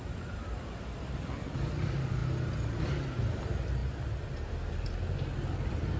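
City street traffic: a motor vehicle's engine running with a low rumble that gets louder about one and a half seconds in and stays up.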